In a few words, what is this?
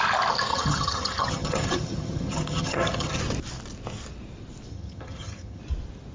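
pouring water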